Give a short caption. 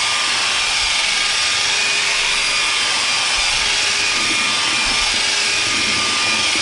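Black & Decker cordless drill running steadily, spinning a toilet brush in a bowl of foamy bleach water: a constant motor whine over the churning, sloshing water.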